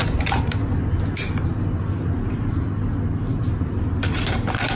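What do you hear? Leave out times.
Butter paper crinkling and crackling as fingers press it into a steel vessel, in quick irregular crackles.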